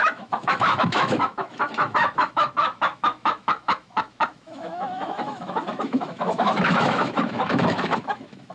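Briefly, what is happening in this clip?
A chicken clucking excitedly in quick runs of short clucks, with a few drawn-out calls between them.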